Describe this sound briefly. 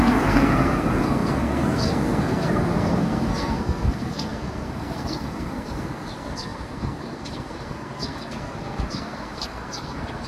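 Road traffic.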